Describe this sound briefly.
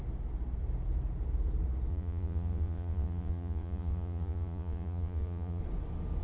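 Land Rover Defender 90's 2.2-litre four-cylinder turbo-diesel engine running steadily while the vehicle is driven, with a low, even drone of engine and road noise.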